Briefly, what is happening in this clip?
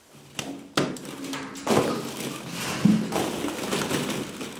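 Plastic ball-pit balls clattering and rustling in irregular bursts as a person flops and thrashes through a pit full of them, with a few sharp knocks.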